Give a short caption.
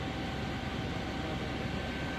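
Parked fire engine's engine running steadily: a constant drone with a faint steady whine over it.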